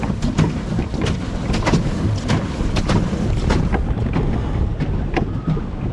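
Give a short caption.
Wind buffeting the camera microphone on a swan pedal boat, a steady low rumble with many short knocks and splashes from the boat on the water.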